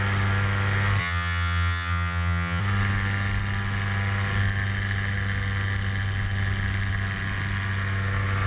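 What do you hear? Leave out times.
Vittorazi Moster 185 paramotor's single-cylinder two-stroke engine and propeller running steadily in flight.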